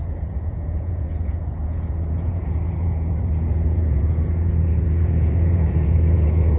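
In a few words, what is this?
engine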